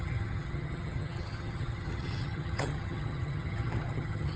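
Small diesel switcher locomotive's engine running with a steady low rumble as it moves slowly onto the main line. A single sharp click about three seconds in.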